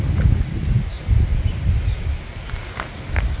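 Outdoor ambience: an uneven low rumble of wind and handling on the microphone while walking, with a few faint bird chirps and a couple of sharp clicks near the end.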